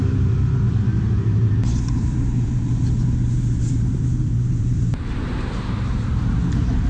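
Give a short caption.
Steady low mechanical hum and rumble.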